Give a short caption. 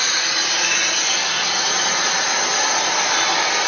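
Steam locomotive hissing loudly and steadily with escaping steam.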